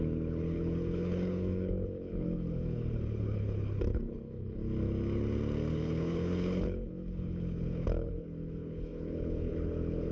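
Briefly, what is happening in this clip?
Porsche sports car engine and exhaust under hard driving: the note climbs in pitch through each gear and drops suddenly at the gear changes, rising and falling again and again.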